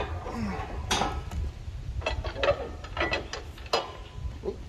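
Steel trailer loading ramps being lifted and swung upright by hand, clanking and rattling against their hinges and the trailer deck in a string of sharp metallic knocks.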